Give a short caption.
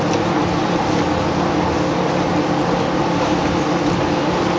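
Steady machine drone: several low hum tones held unchanged over a constant hiss, like a motor or generator running continuously.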